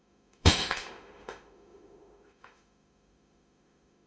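Airsoft Colt 1911 pistol firing one sharp shot about two-thirds of a second in, the BB striking a wooden beam, followed by two faint clicks. Right at the end, a second, equally loud shot from an airsoft M24 sniper rifle begins.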